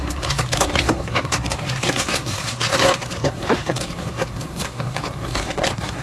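Rustling and crinkling of packaging with scattered small knocks and clicks as parts are taken out of a cardboard box; the sharpest knock comes about three and a half seconds in.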